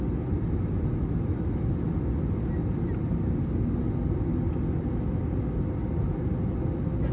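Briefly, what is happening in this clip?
Cabin noise inside an Airbus A321neo with CFM LEAP-1A engines on descent: a loud, steady low rush of airflow and engine with a faint steady hum.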